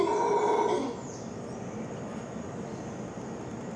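Mantled howler monkey roaring, loud for about the first second and then cutting off, leaving a lower steady din from the forest.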